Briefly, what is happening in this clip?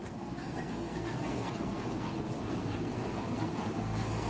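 Heavy diesel trucks passing one after another, engines running under load with tyre noise on the road.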